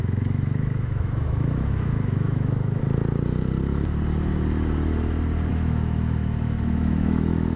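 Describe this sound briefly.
Motorcycle engine running while riding, its pitch rising and falling as the throttle changes.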